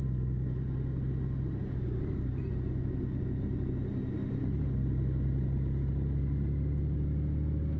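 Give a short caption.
Large motorcycle engine running under way, its low note stepping up and down several times as the throttle opens and closes.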